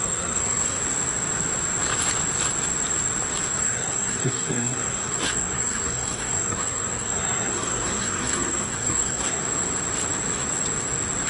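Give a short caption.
Insects keep up a steady, high-pitched drone, with a few faint clicks from a knife filleting a large salmon.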